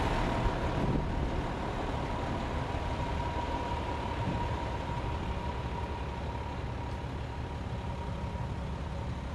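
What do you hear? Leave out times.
International 7600 plow truck's diesel engine idling steadily.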